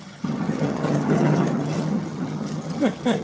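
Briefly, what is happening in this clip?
Thunder.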